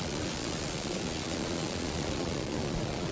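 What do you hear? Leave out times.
Ocean surf.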